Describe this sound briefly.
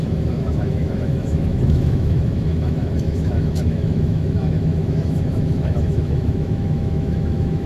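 A city bus's engine and road noise heard from inside the cabin while it drives, a steady low rumble.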